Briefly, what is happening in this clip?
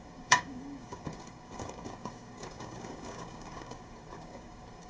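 Acrylic paint tubes being picked through and handled: scattered sharp plastic clicks and knocks.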